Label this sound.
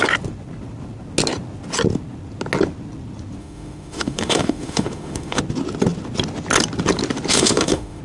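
handling noise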